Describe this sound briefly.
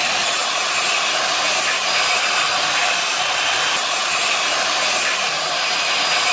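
Makita handheld circular saw running and cutting through a pine pallet board.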